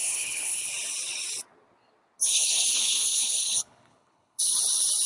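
Aerosol spray-paint can hissing in three bursts: the longest about a second and a half, then another of about a second and a half, then a shorter one, each starting and cutting off sharply as the nozzle is pressed and released.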